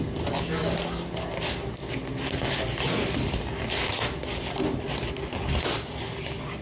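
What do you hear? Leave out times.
A pack of flipbook paper being torn and crinkled open by hand: scattered rustles and sharp snaps of packaging.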